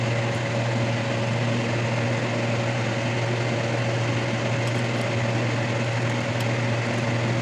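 A steady mechanical hum with a low drone and a thin higher tone, unchanging throughout, like a running fan or appliance in a small room.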